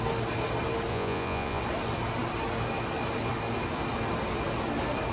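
Osaka Metro 21 series subway train rolling slowly along the platform: a steady running noise with a low hum and a faint steady whine.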